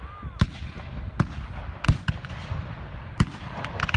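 Black-powder muskets firing in scattered single shots, roughly one a second, then a ragged run of several shots close together near the end.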